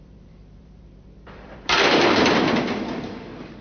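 A heavy door slamming shut about two seconds in, after a brief lead-in, with a rattling ring that dies away over the next two seconds.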